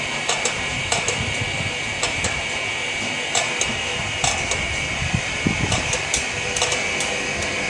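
Crane machinery running with a steady mechanical whir while it swings and lowers a suspended load, with about a dozen sharp clicks at irregular times.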